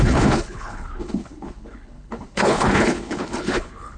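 Car sliding on snow into parked cars: a loud crunching burst at the start and another lasting about a second just past the middle.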